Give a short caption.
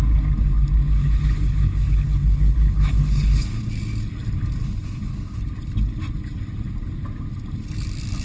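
Boat engine running with a steady low drone whose pitch shifts.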